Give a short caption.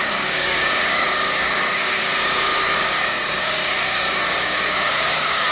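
Peterson swingblade portable sawmill running steadily: its engine drives the circular blade as the carriage saws along a log, cutting a timber beam.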